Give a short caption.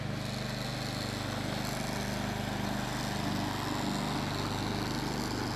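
Walk-behind string trimmer's small gasoline engine running steadily under way.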